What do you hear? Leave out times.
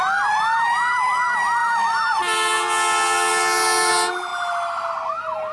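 Sirens of passing fire engines and ambulances, several at once: overlapping wails sweeping up and down.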